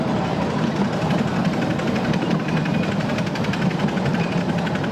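7¼-inch gauge miniature train running along its track, a steady rumble of wheels on rail with rapid, even clicking, heard from aboard the passenger cars.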